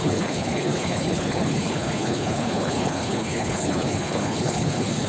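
Steady rushing machinery noise with a faint low hum, unchanging throughout, from the chairlift station and the machinery of an indoor snow hall.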